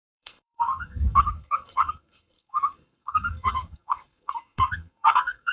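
Guinea pigs giving a string of short, clipped squeaks in an uneven rhythm like Morse code, with low thuds under some of them.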